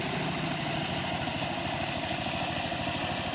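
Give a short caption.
Walking tractor's single-cylinder diesel engine running steadily under load as it drives a rotary tiller through wet paddy mud.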